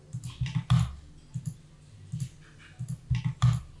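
Scattered clicks of a computer mouse and keyboard, with two louder clicks about a second in and near the end.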